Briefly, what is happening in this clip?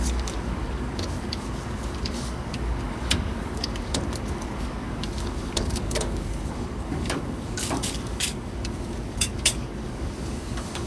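Handling noise of hands working a rubber rear-window gasket out of a pickup cab: scattered light clicks and taps over a steady background.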